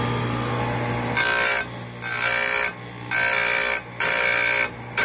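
Electric chain grinder running with a steady motor hum. From about a second in, the grinding wheel is lowered onto a chipper chain's cutter tooth five times in quick succession, about once a second, each touch giving a high-pitched grinding whine.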